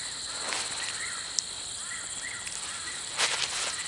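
Natural ambience: a steady high-pitched insect drone with short chirps repeating about twice a second. Two soft rustles come over it, a faint one just under a second in and a louder one about three and a half seconds in.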